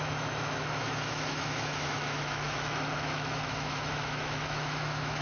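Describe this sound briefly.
Sakpattana KM-D 4.1 rice combine harvester, with its 225 hp turbocharged engine, running steadily while harvesting: a constant mechanical drone with a thin high whine.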